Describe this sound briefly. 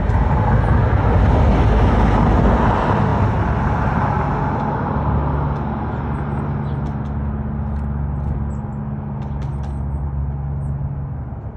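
Road traffic on the street.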